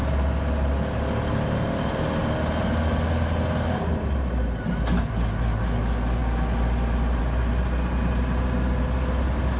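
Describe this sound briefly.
1975 Land Rover Series III 109's 2.25-litre three-bearing diesel engine and drivetrain heard from inside the cab while driving.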